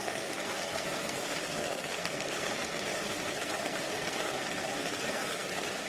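Several small two-stroke motorcycle engines running together at a start line, a steady dense drone with no clear revving.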